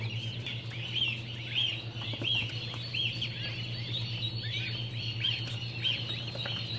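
Many day-old waterfowl hatchlings peeping together, short high chirps several a second and overlapping, over a steady low hum.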